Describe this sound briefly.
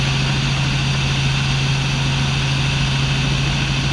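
Robinson light helicopter in cruise, heard inside the cabin: the engine and rotors make a steady drone with a strong low hum.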